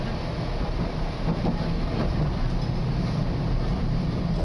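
Chikuho Electric Railway electric train running along the line, heard from inside the car: a steady running noise, strongest in the low range.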